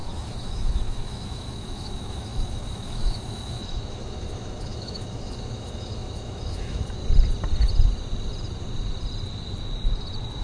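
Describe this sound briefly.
Insects chirping.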